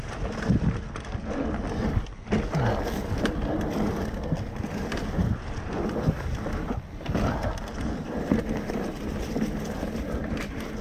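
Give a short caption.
Mountain bike rolling fast over a rooty dirt trail: tyre rumble with frequent uneven knocks and rattles from the bike, and wind buffeting the microphone.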